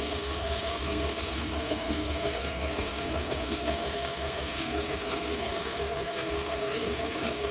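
Buehler Isomet low speed saw running with a steady hum and whine as its diamond wafering blade slowly cuts through a fish otolith mounted in Crystalbond.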